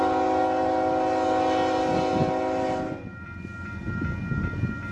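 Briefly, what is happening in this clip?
Union Pacific freight locomotive's air horn sounding a chord in a long blast, a short one and another long blast as the train nears a grade crossing. Afterwards the freight cars rumble and clatter past on the rails.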